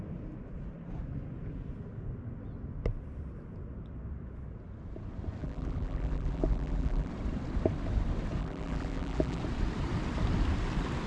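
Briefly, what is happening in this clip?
Low wind rumble on the microphone.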